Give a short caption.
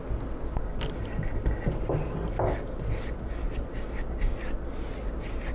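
Silicone spatula scraping and stirring a stiff, dough-like bath truffle mixture in a ceramic bowl, a steady run of quick strokes. A few sharp knocks.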